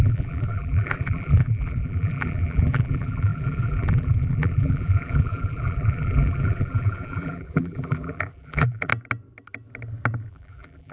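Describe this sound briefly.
Enduro mountain bike rolling fast down a rocky trail, heard from a camera on the bike: loud, steady tyre and rolling noise with the bike rattling over stones.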